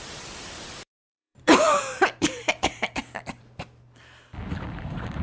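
A brief burst of hiss, then a coughing fit: one loud cough followed by a quick string of shorter coughs that fade away. Wind noise on the microphone comes in near the end.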